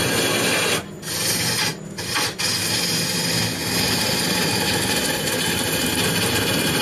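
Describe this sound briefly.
Turning tools cutting into a spinning wood blank on a lathe, making a steady rough scraping noise. It breaks off briefly now and then as the tool leaves the wood.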